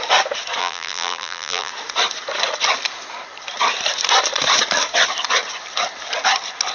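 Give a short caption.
Two Boerboel dogs playing, with quick irregular panting and the scuffle of their paws on bare dirt.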